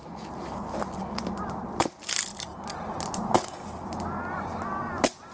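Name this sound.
hatchet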